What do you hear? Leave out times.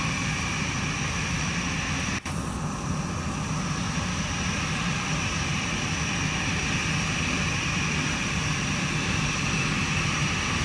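Airbus A320's twin jet engines running at low taxi power.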